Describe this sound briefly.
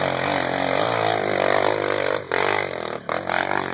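Off-road motorcycle engine revving hard and unevenly under load on a steep dirt hill climb, its pitch rising and falling.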